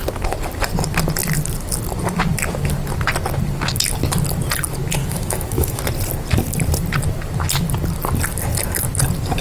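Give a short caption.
A person biting and chewing crunchy fried food close to the microphone, with many sharp crunches and clicks throughout.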